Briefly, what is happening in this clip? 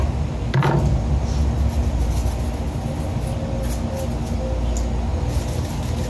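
Handling noises while a steak is seasoned on a plastic cutting board: a scattering of sharp clicks and knocks as a seasoning bottle and tongs are picked up and set down. Short spells of fine crackling come from a twist-top seasoning grinder.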